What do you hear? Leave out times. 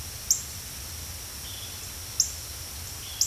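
Crickets and birds at dawn.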